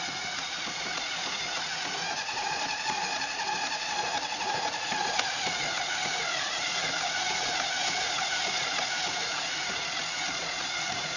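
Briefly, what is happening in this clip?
Electric screwdriver motor running steadily with a whine, turning a 4-inch PVC pipe in a homemade jig. 220-grit sandpaper is held against the spinning pipe, adding a steady hiss.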